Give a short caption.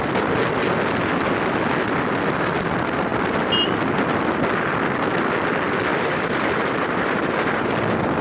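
Steady wind rushing over the microphone of a vehicle travelling along a road, with the vehicle's running noise underneath.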